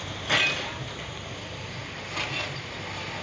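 Steady low rumble of a vehicle on the move, with a brief louder rush just under half a second in.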